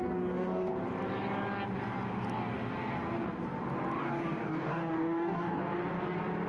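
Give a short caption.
A field of mini stock race cars' four-cylinder engines running at racing speed around the circuit, several engine notes overlapping and rising and falling as the cars accelerate and brake.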